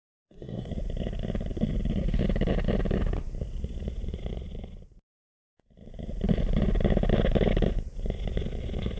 I recorded my cat's purr, and transformed it into the breath of a monster or fantastic creature.. I followed these steps :
1. Importing my cat's purrs
2. Change speed: speed multiplier: 0.610, change percentage: -39,000
3. Change the height: from 43.109 to 30.176
4. Delete parts of the audio to avoid the "hum" effect
5. Generate a silence: 1sc
6. Fade in and out certain parts of the audio
7. Copy and paste parts of the audio in order to have a more efficient opening fade in the 2nd part of the audio